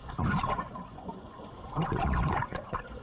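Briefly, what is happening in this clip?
Scuba diver breathing through a regulator underwater: a short hiss on each inhalation.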